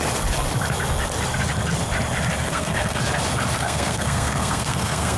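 Beagles panting and sniffing up close while they brush through tall grass on a rabbit's scent, with many small rustles and snuffs and no baying.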